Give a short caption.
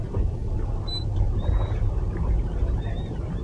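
Boat engine idling with a steady low rumble while the boat creeps ahead at slow speed, with a few faint high squeaks over it.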